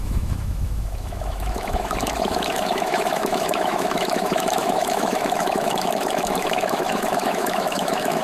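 Small woodland stream trickling over moss and leaf litter, a steady burble that cuts off abruptly near the end.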